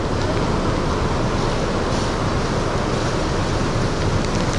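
Steady rushing noise of wind on the microphone and surf.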